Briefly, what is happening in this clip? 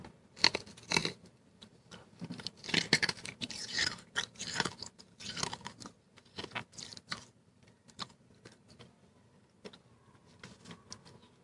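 Chewing a mouthful of crunchy freezer frost.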